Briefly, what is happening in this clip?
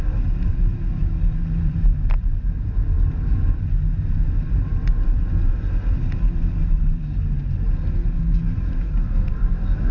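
A car driving, with heavy low engine and road rumble. The engine note rises and falls repeatedly as the speed changes, and there are scattered sharp ticks and clicks.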